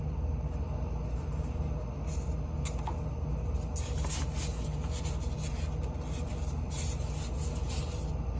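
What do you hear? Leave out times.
Fingers folding and rolling a thin egg roll wrapper on a foam plate: soft rubbing and rustling in short, irregular bursts over a steady low hum.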